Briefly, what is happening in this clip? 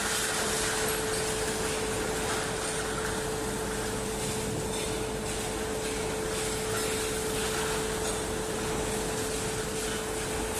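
Steady machinery din of a steel rod mill's scrap and furnace bay, with a constant hum throughout.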